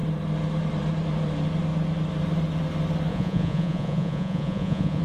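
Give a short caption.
Ferrari XX-programme track car's V12 engine idling.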